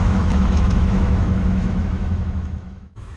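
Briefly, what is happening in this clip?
Motorcycle engine running with a steady low rumble.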